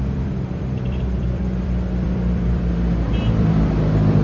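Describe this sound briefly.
Engines of heavily loaded sugarcane trucks running as they pass close on a road bend, with motorcycles among them.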